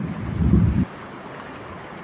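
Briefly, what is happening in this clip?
Steady rain hiss with thunder.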